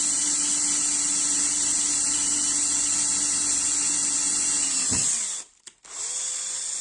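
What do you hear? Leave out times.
Electric drill boring a hole through a black metal heatsink panel, its motor whine shifting in pitch a few times.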